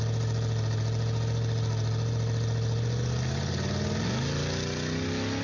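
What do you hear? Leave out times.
Two drag-racing engines, a red compact pickup's and a blue Ford Mustang's, running steadily at the starting line.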